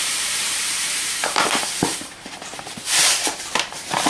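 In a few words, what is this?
pouring sugar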